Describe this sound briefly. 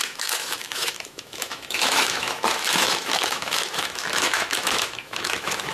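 Plastic crinkling as a wrapped roll of Marie biscuits is torn open by its tear strip and the biscuits are handled into a zip-top plastic bag.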